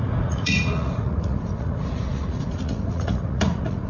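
Watercolor painting tools being handled: a sharp clink with a brief ring about half a second in, a second tap near the end, and faint brush rubbing between them, over a low steady hum.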